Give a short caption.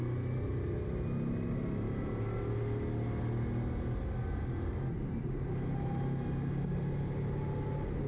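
1965 Chevelle's engine running hard under load, heard from inside the cabin, its pitch rising and falling again and again as the car accelerates and slows.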